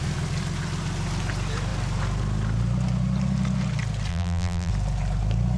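Jeep Wrangler engine working at low speed in four-wheel drive, revving up twice, a little after a third of the way in and again near the end, with scattered clicks and crunches from the tyres on rocks and dry leaves.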